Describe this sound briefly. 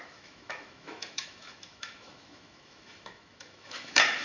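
Small metal clicks and clinks of a hex key and bolts on a battery mounting plate being fitted to a bicycle down tube.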